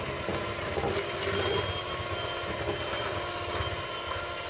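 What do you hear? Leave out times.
Electric hand mixer running steadily, its twin beaters whisking sponge-cake batter of egg yolks, sugar and flour in a glass bowl, with occasional short clicks.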